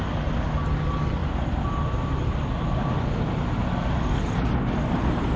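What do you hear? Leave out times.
Semi-truck engine running steadily.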